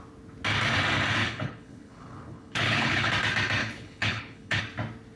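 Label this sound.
yarn spool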